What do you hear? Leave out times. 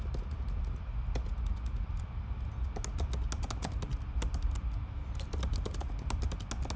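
Typing on a computer keyboard: rapid, irregular key clicks throughout, over a low steady hum.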